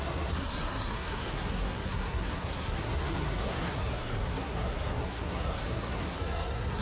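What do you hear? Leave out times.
Steady, loud rush of falling water, the roar of a large waterfall, with a few faint high chirps scattered through it.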